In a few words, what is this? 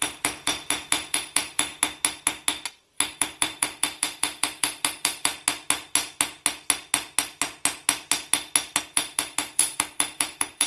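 hammer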